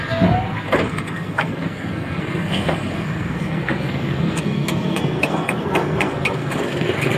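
Engine running steadily, getting somewhat louder toward the end, with a few light clicks and knocks over it.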